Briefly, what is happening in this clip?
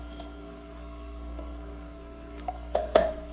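Wooden spoon stirring a stiff flour-and-water dough in a ceramic bowl, with scattered knocks of the spoon against the bowl, a few ringing briefly.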